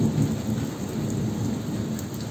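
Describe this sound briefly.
Thunderstorm: steady rain falling.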